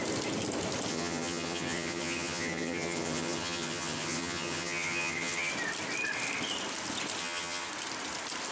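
Steady rain falling, with a bird chirping a few times over it.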